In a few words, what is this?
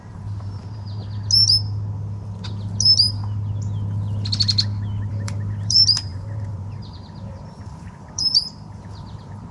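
bird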